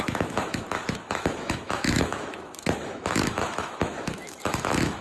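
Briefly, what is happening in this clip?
Fireworks going off in a rapid barrage, a dense string of bangs and crackling as shells burst overhead.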